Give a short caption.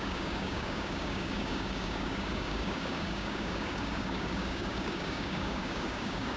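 Water spilling over a low rock cascade into a still pool, a steady rush and splash of falling water.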